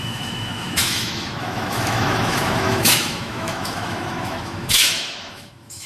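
Bread and cream-cake filling machine running steadily, with a hiss that sets in about half a second in and two sharp bursts of hiss about two seconds apart, the second the loudest; the noise dies away near the end.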